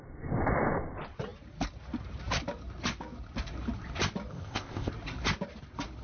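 Delmag F5 explosion rammer running, about eight sharp bangs roughly two-thirds of a second apart as it fires and hops on the ground, over a low rumble. A rushing noise comes first, before the bangs begin.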